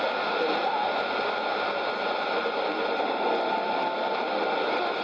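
Shortwave AM reception on a Sony ICF-2001D receiver: steady hiss and static cut off above the narrow audio band, with a faint steady whistle running through it. The station's voice is all but lost in the noise.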